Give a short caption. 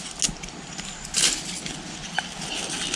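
Wooden sticks of a homemade stick trap clicking against each other as they are handled and fitted together.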